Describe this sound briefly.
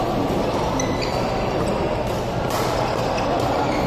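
Badminton rackets hitting shuttlecocks in rallies on several courts: sharp, irregular smacks, some close and loud, over the steady chatter of many voices in a large hall.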